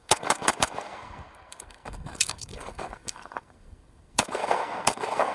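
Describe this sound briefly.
A shot timer's short beep.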